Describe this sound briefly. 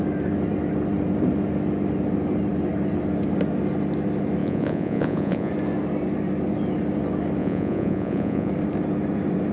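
Aquarium pump running with a steady low hum.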